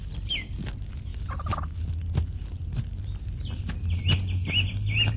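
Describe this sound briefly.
Birds calling in repeated high chirping phrases.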